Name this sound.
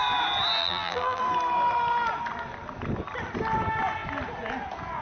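whistle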